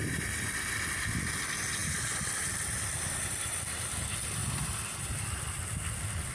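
Wind rumbling on the microphone, with a steady high-pitched hiss above it.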